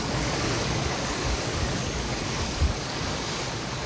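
Hurricane wind and rain rushing steadily, with gusts buffeting the microphone in low thumps, the strongest about two and a half seconds in.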